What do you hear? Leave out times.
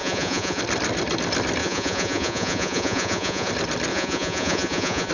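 Sewing machine running at a fast, steady speed, its needle stitching with a rapid, even clatter.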